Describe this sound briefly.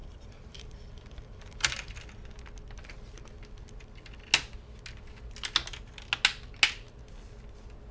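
Plastic retaining clips of a laptop's screen bezel clicking and snapping loose as the bezel is pried off by hand: irregular sharp clicks, with a few louder snaps, over a faint steady hum.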